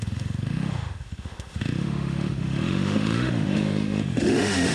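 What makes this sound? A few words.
dirt bike engine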